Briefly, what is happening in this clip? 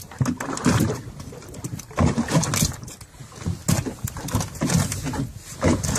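Irregular clicks, knocks and scraping as barnacles are picked and pried off a small sea turtle's shell by hand.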